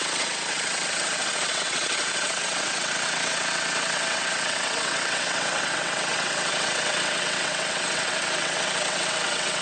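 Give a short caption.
Small single-cylinder engine, air cleaner off and choked, being started.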